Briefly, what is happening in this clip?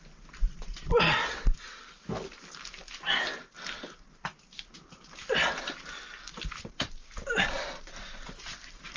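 Wet mud plaster being slapped down and smeared by hand.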